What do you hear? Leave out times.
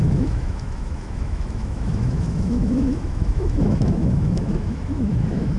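Wind buffeting the microphone of a camera riding on a moving bicycle: a heavy, uneven rumble that surges and dips.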